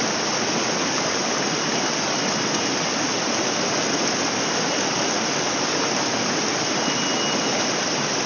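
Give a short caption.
Rocky mountain stream running steadily over stones and small cascades, a constant even rush of water.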